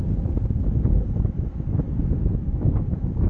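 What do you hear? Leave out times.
A car driving along a city street, heard as heavy wind buffeting on the camera microphone over low road and engine rumble.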